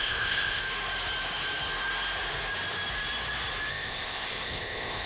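Airbus A300-600ST Beluga's twin General Electric CF6-80C2 turbofans running at high power as it gathers speed down the wet runway. Their whine rises slowly in pitch over a steady rushing roar.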